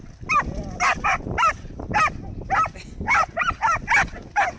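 A dog barking excitedly in play: a rapid run of short, high barks, about three a second, each falling in pitch.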